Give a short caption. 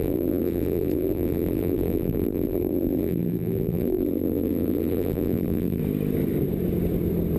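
Motocross bike engine revving up and falling back again and again as it is ridden around a dirt track, heard from the rider's helmet camera. The sound is muffled, with little above the engine's low notes.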